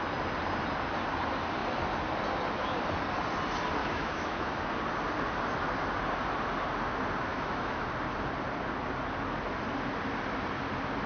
Soundscapes > Nature
Continuous traffic noise with multiple cars driving in the background.
noise, vehicles, road, ambience, traffic, city, street, cars